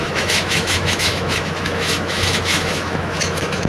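Shop towel rubbing and wiping over a Shimano Stradic 4000FJ spinning reel's rotor in quick scratchy strokes, with a couple of faint clicks, one just after the start and one near the end.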